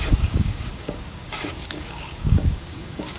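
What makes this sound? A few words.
primer bulb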